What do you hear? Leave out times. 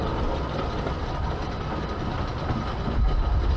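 Kurobe Gorge Railway trolley train running on its narrow-gauge track, heard from an open-sided car.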